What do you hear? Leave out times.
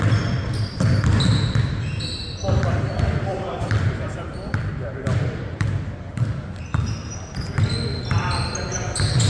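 Basketballs being dribbled on a hardwood gym floor: repeated thumps ringing in a large hall, mixed with players' voices.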